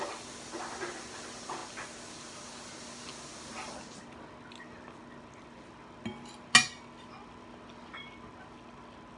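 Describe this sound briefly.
Metal fork clinking and scraping against a ceramic bowl while eating.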